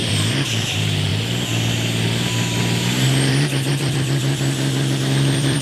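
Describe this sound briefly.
A John Deere pulling tractor's diesel engine under full load, dragging a weight-transfer sled.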